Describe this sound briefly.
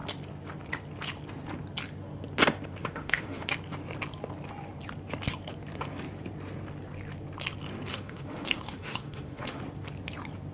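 Close-miked eating by hand: wet chewing and biting with frequent sharp crunches and crackles, from saucy Indo-Chinese dishes and a deep-fried momo.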